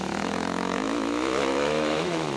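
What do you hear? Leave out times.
Yamaha YZ250F's four-stroke single-cylinder engine under way, revving up and dropping back over and over as the rider accelerates and lets off through the turns on a dirt track.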